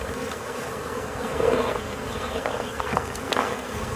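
Honeybees from a nucleus colony buzzing in the air around an open hive: a steady drone that swells louder for a moment about one and a half seconds in, with a couple of faint clicks later on.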